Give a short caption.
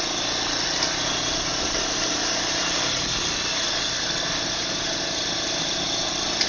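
Yamaha Big Bear 350 ATV's single-cylinder four-stroke engine running steadily while riding along a dirt track, its note shifting a little in pitch as the throttle changes.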